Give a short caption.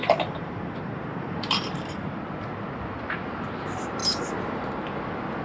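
Steady workshop background noise with a handful of light clicks and taps scattered through it, from hands and tools working on the motorcycle's front end during the auxiliary light installation.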